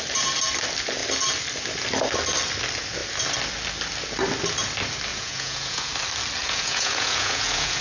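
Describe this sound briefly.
Stir-frying: pumpkin cubes and fermented bamboo shoot sizzling in oil in a wok while a perforated steel spoon scrapes and stirs them, with scattered clicks of the spoon against the pan.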